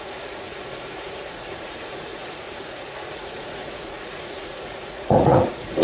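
Chicken pieces frying in a pan with a steady, faint sizzle. A little over four and a half seconds in, a jar is set down on the worktop with a thud, followed by a second, lighter knock.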